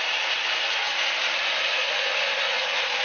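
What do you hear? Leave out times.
Industrial meat grinder running while it grinds meat: a steady, even machine noise that holds without pause or change.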